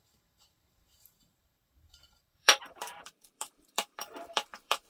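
A metal spoon clinking and scraping against a stainless steel mixing bowl while a thick ricotta and minced meat filling is stirred. A quick, irregular run of sharp clicks starts about two and a half seconds in, after near silence.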